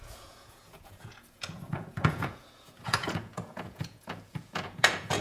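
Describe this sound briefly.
Wooden drawer parts being handled and worked on a workbench.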